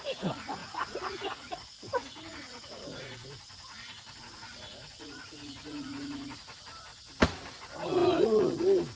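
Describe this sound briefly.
Low men's voices and laughter.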